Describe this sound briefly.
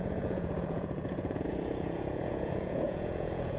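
Enduro motorcycle engine running under way off-road, its pitch rising and falling with the throttle.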